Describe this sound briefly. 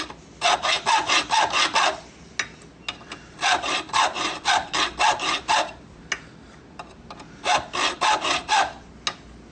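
Hand file cutting a ward into a bit key blank clamped in a vise.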